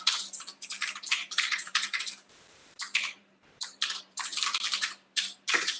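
Fast typing on a computer keyboard: quick runs of key clicks, broken by a brief pause about two and a half seconds in and another shortly before four seconds.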